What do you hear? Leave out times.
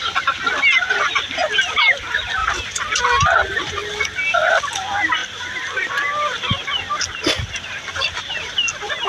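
A flock of chickens clucking and calling continually, many short calls overlapping one another.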